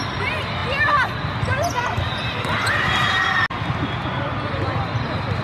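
Busy indoor volleyball hall din: voices calling out across the courts, mixed with the thuds of volleyballs being bounced and struck, with the echo of a large hall. A held tone sounds about halfway through and cuts off sharply.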